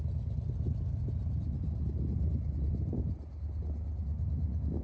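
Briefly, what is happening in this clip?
Big-block V8 of a 1979 Ford pickup idling, heard as a steady low exhaust rumble.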